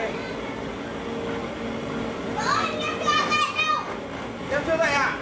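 Children's high voices calling and chattering in short bursts, over a steady low hum that fades out about halfway through.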